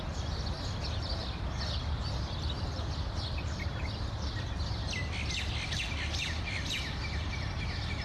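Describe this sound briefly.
Many small birds chirping continuously over a low, steady background rumble.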